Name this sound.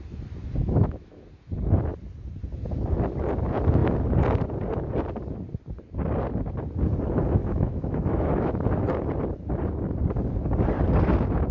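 wind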